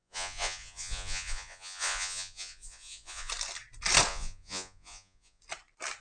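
Plastic-foil trading card pack wrappers crinkling and rustling as packs and stacks of cards are handled, in irregular bursts that are loudest about four seconds in.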